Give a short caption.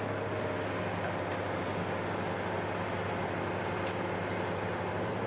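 Hitachi KMC 520 BTV long-reach demolition excavator's engine and hydraulics running steadily under load, a low drone with several held whining tones that shift in pitch as the arm moves.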